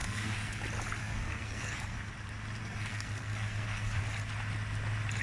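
Shallow seawater sloshing and splashing around wading legs and a paddling child, with a steady low hum underneath.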